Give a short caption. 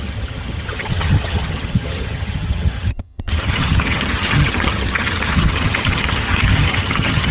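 Wind rumbling on the microphone with low, unsteady noise.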